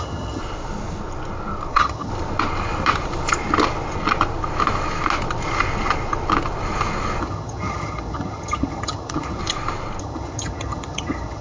Sound effects > Human sounds and actions
A PEZ candy dispenser dispensing PEZ candy and eating PEZ candy.